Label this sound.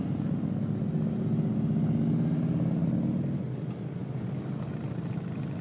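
motorcycles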